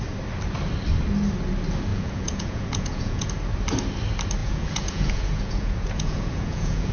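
Computer mouse and keyboard clicking: a quick run of about ten sharp clicks, several in close pairs, in the middle of the stretch, with a low steady hum of room tone under them.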